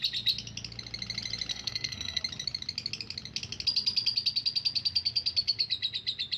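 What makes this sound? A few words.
lovebird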